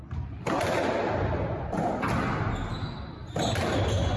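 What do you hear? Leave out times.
A squash rally.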